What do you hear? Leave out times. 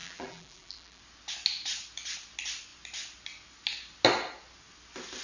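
Small pump spray bottle of makeup brush cleaner spritzing onto a makeup brush in a quick run of short hisses.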